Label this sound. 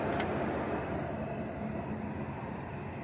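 vehicle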